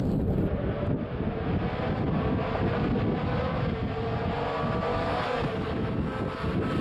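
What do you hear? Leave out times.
Rally cars driven hard one after another on a special stage, engines revving high under full throttle, with the pitch dropping and climbing again at gear changes and lifts.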